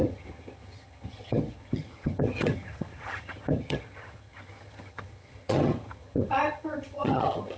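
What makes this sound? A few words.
basketball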